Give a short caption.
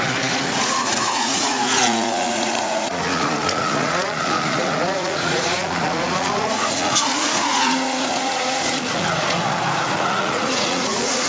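Drift cars sliding through a corner one after another, their engines revving up and falling back again and again over the skidding squeal of the tyres.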